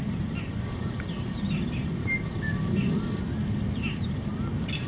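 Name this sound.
francolin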